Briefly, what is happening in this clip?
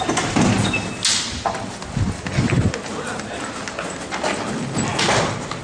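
Hurried footsteps on a hard floor, irregular sharp steps, with indistinct voices alongside.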